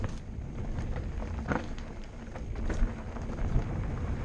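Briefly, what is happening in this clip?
Mountain bike descending a rocky dirt trail: tyres rolling and crunching over loose stones with a steady rumble, and scattered sharp knocks and rattles of the bike over bumps.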